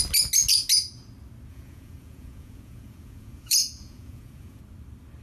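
Rosy-faced lovebird giving a quick run of about six loud, high chirps, then a single chirp about three and a half seconds in.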